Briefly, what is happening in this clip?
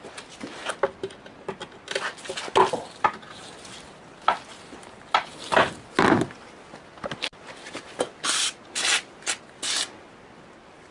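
Rusty sheet-metal and cast-iron parts of an old air compressor being handled: scattered knocks, clanks and rubbing.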